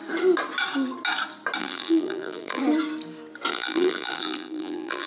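Spoons clinking and scraping against plates as several people eat quickly, a string of sharp clicks at uneven intervals, with short low hums and mouth noises between them.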